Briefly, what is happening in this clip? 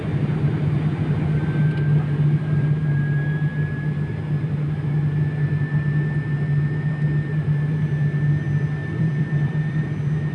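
Cabin noise of a turboprop airliner on descent for landing: a steady, loud, low propeller drone.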